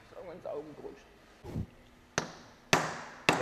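Metal hammer blows on a car's drive shaft as it is being fitted: a dull thud, then three sharp strikes about half a second apart in the second half. A voice murmurs briefly near the start.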